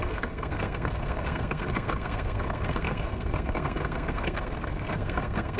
Soundscapes > Nature
The sound of the rain on the window positioned on the roof of the house